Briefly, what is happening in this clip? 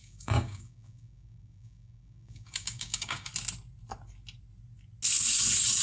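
Plastic food packaging crinkling and clicking as a meringue box and a clear plastic berry clamshell are opened and handled.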